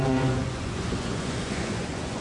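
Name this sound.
ship horn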